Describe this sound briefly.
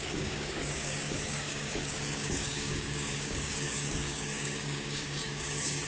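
Electric fan running with a steady motor hum and a rush of air, blowing dust and light chaff out of threshed flaxseed.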